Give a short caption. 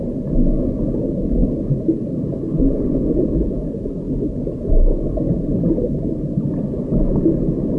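Muffled, steady low rumble of underwater noise picked up by an underwater camera under the ice, swelling in loudness now and then.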